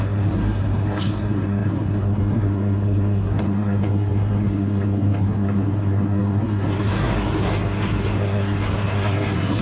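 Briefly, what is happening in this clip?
Diesel engine of compact construction equipment running steadily, with stretches of louder hissing noise coming and going over it.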